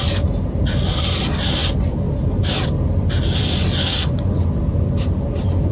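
Thick black felt-tip marker drawing on paper: a faint scratching with each stroke, a string of short strokes with brief pauses between them.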